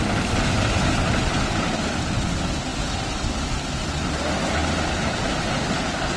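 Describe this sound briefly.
Aquarama Stargate S10 rollover car wash gantry at work on a car: a steady, loud machine-and-spray noise.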